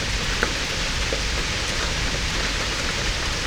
Berlin Bürknerstr., backyard window - Hinterhof / backyard ambience, light rain and thunder
00:35 Berlin Bürknerstr., backyard window, light rain and distant thunderstorm around midnight
(remote microphone: AOM5024HDR | RasPi Zero /w IQAudio Zero | 4G modem
Berlin, Germany, 14 July, ~01:00